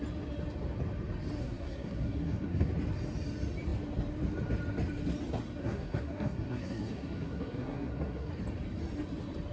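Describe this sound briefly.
Empty crude-oil tank cars rolling past.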